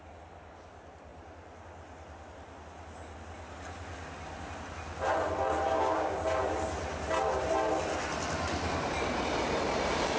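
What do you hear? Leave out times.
Freight train approaching.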